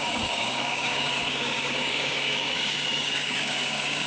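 Orpat 1600-watt commercial blender with a steel coupling running, a loud steady whir as it grinds turmeric and water into a paste in its large steel jar.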